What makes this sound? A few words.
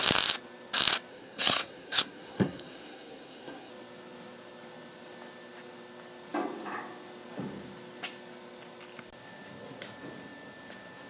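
MIG welder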